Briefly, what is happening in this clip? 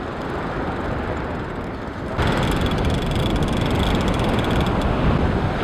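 Wind buffeting the microphone over the sound of surf.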